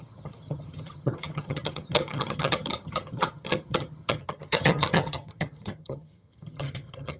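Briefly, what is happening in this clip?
Quick runs of clicks, knocks and rattles, with short pauses, as gear is handled and set up in a campervan.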